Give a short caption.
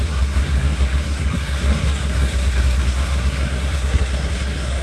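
Mitsubishi BD2G bulldozer's diesel engine running steadily with a heavy low drone.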